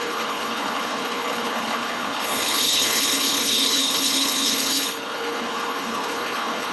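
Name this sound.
tile saw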